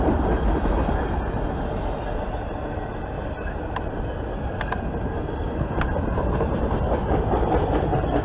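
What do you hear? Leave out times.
Norfolk Southern freight train cars rolling past close by: a steady rumble of steel wheels on the rails with repeated clicks as the wheels cross rail joints.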